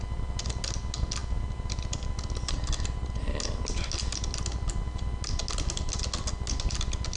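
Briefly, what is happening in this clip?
Computer keyboard typing: irregular runs of keystrokes with short pauses between them, over a steady low hum.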